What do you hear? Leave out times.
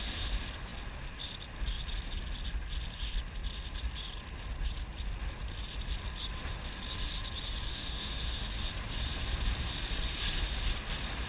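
Motorbike riding along at a steady speed: engine running under wind rumble on the microphone and a steady hiss.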